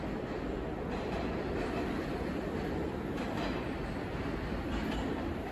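New York City subway A train pulling out of the station and running off into the tunnel: a steady rumble of wheels on rail with a few sharp clacks at rail joints, the loudest about three seconds in.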